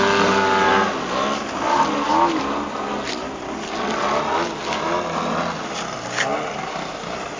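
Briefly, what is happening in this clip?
Engine and propeller of a radio-controlled aerobatic model airplane running in flight, the note shifting in pitch as it flies.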